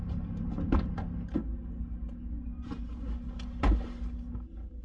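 Honda Element's car door and handle clicking and knocking as someone gets into the driver's seat, then the door shut with a heavy thump about three and a half seconds in, the loudest sound.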